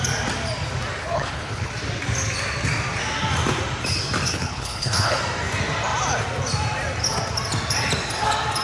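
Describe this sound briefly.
Basketball game sounds in a large echoing gym: a ball bouncing on the hardwood floor amid indistinct calls and chatter from players and people on the sideline, over a steady low hum of the hall.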